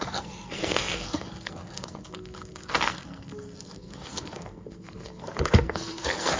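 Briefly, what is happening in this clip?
Close-up eating sounds: crunching of a toasted sandwich and crinkling of a paper napkin.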